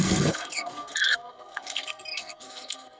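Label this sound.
kitchen sink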